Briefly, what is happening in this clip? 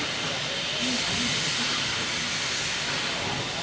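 Victorian Railways R class steam locomotive blowing off steam.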